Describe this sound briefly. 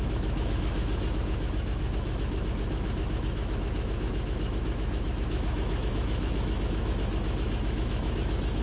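Airboat engine and propeller running steadily under way, heard from on board.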